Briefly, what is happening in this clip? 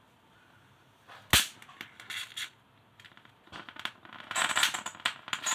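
High-voltage arc from a homemade flyback transformer with a voltage doubler.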